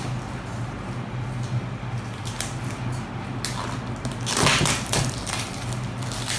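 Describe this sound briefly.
Clear plastic shrink wrap being torn and peeled off a cardboard phone box.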